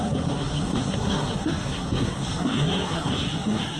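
Blue dry-erase marker writing on a whiteboard: faint, irregular taps and scuffs as the tip strokes out letters, a few times a second.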